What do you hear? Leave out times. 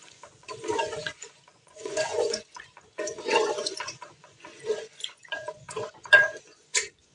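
Wooden spoon stirring raw chicken pieces through oil in a clay handi.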